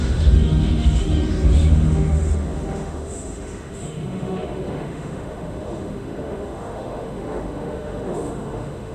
Au bord du Sierroz, essais de la sono du festival Musilac sur l'esplanade du lac du Bourget, avant cinq soirées fortes en décibels.